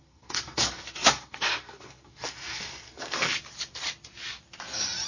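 A storm door opening and knocking, with several sharp clunks, then the branches of a cut Christmas tree rustling and scraping as it is carried through the doorway.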